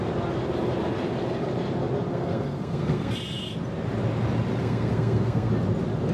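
Electric tram running along street track, heard from inside the car: the steady rumble and rattle of the tramcar on its rails, with a short high-pitched tone about halfway through.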